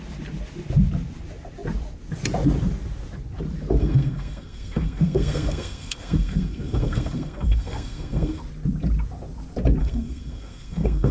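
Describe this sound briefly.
Waves slapping against the hull of a small drifting fishing boat.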